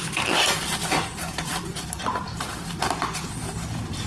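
A small zippered fabric pouch being handled, with fingers working its zipper pull: a few short rustles and small clicks, the strongest about half a second in.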